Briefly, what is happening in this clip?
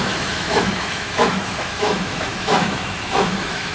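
USATC S160 2-8-0 steam locomotive working a passenger train, its chimney exhaust beating in a steady rhythm over the hiss of steam. The beats grow louder and quicker as it gathers speed.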